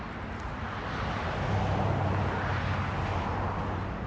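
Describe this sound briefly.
Road traffic running steadily.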